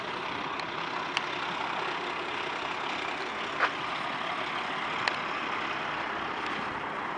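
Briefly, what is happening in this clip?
Peterbilt dump truck's diesel engine running steadily, heard at a distance, with four short sharp clicks over it.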